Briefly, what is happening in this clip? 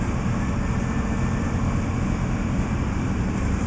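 A heavy engine running with a steady low rumble that does not change.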